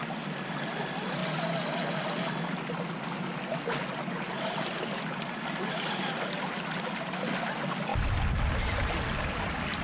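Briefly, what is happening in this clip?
Shallow creek water trickling steadily over rocks and sand.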